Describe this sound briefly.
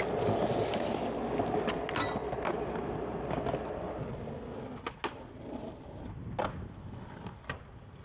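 Skateboard wheels rolling on concrete, broken again and again by sharp clacks of the board popping and landing.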